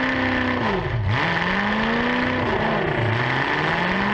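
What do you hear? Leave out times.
Demolition derby car's engine running through open, upright exhaust headers, revved up and down again and again as the car manoeuvres.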